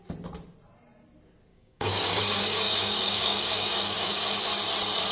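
A few clicks as the small bullet-style mixer-grinder jar is pressed onto its base, then about two seconds in the motor starts suddenly and runs steadily at full speed, grinding soaked ragi dosa batter so the coarse wheat rava in it turns smooth.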